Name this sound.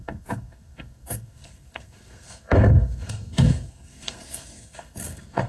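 handling knocks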